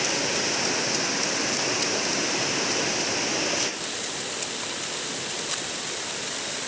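Steady rush of flowing water, with faint light clicks of a knife slicing a banana flower. The rushing drops a little about three and a half seconds in and cuts off suddenly near the end.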